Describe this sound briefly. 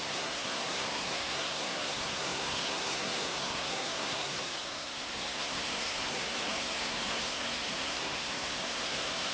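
Waterfall cascading over mossy rocks into a pool: a steady, loud rush of falling water.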